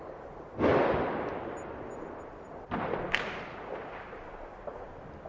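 Distant firework explosions: two booms about two seconds apart, each trailing off slowly in echo, the first the loudest. A sharp crack follows about half a second after the second boom.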